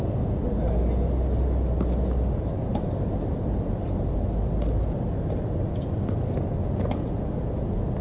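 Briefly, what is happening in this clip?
Tennis rally on a hard court.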